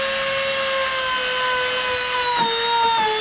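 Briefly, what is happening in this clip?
Electric router with a half-inch straight bit spinning up and running with a high steady whine.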